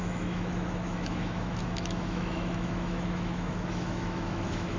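Steady machinery drone with a constant low hum, with a few faint clicks over it.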